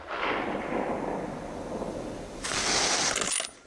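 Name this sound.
rifle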